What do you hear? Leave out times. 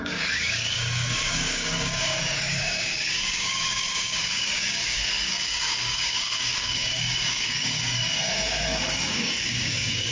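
Syma S107N toy RC helicopter's small electric motors and coaxial rotors.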